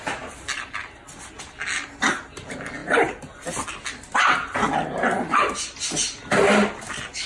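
Chihuahua barking repeatedly in a string of short barks, the loudest about halfway through.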